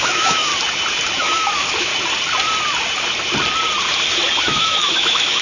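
A small forest stream trickling steadily. Over it, a short call repeats about every three-quarters of a second, and a steady high buzz from insects runs underneath.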